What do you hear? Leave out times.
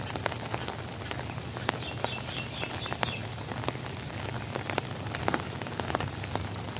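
Light rain falling, a steady soft patter with scattered drop ticks.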